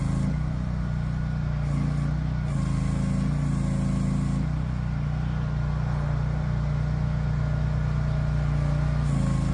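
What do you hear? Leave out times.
The 2023 Agrotk QH12 mini excavator's Briggs & Stratton 13.5 hp gas engine running steadily.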